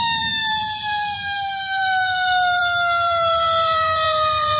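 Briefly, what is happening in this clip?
A fire engine's siren, one continuous tone that slowly falls in pitch.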